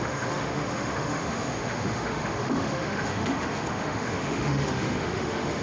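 Busy street ambience: a steady hum of road traffic and running vehicle engines, with two short knocks a little under a second apart about halfway through.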